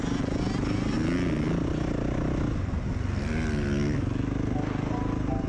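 Yamaha 450 four-stroke motocross bike engine under way on a dirt track, revs climbing and dropping a couple of times as the throttle is worked.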